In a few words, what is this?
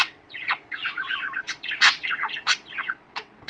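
budgie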